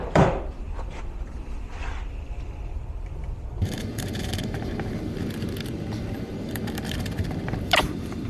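Small clicks, taps and scrapes of charging leads being handled and connected at a battery's terminals, with two sharp clicks at the very start and another about seven and a half seconds in. A steady low hiss sets in about three and a half seconds in.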